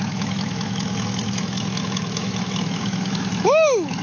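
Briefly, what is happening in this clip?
2020 C8 Corvette's 6.2-litre V8, fitted with sport cats and a Soul Performance cat-back exhaust, idling steadily.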